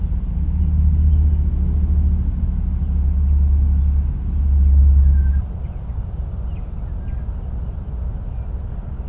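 Outdoor ambience: a low rumble that builds and then drops off abruptly about five and a half seconds in, with a few faint bird chirps and a thin steady high tone.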